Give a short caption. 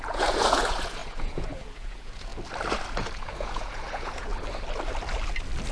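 Wind buffeting the microphone as a steady low rumble.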